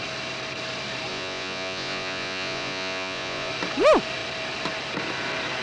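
Steady loud hiss-like noise of an old camcorder soundtrack, with one brief high call that rises and falls in pitch about two-thirds of the way through.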